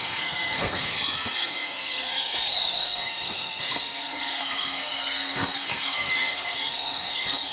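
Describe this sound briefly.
Bench grinder's abrasive stone wheel grinding a spring-steel knife blade.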